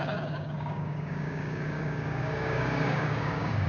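A motor vehicle engine running steadily, getting a little louder toward the end.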